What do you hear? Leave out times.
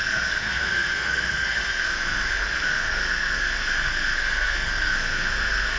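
Water rushing steadily through the open sluices of the upper lock gates into the lock chamber as the lock fills.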